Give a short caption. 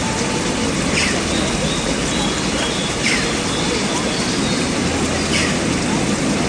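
Sea surf breaking and washing over a rock ledge.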